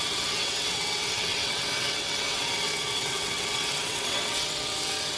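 Table saw running steadily as a 2x4 is ripped lengthwise along the fence to trim off its rounded edges. The sound drops off abruptly near the end.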